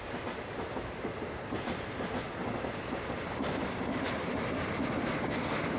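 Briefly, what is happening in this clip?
Freight train approaching and passing close by.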